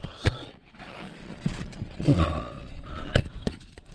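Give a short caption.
A climber's pack and clothing scraping against the rock while squirming up a chimney, with a couple of sharp knocks and heavy breaths between the scrapes.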